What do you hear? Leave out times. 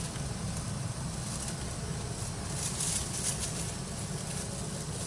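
Steady roar of a gas burner under a large covered wok of capcay simmering in red sauce.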